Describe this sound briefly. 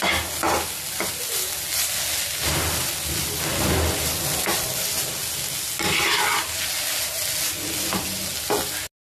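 Steel spatula stirring and scraping a crumbly chana dal and jaggery mixture frying in ghee in a pan.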